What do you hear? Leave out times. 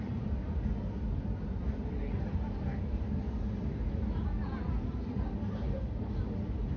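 Busy street ambience: a steady low rumble with indistinct voices of people talking in the background.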